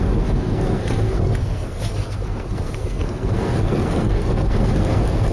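Car driving through shallow water, heard from inside the closed cabin: a steady low rumble of engine and tyres with water washing against the underside, broken by a few short splashes.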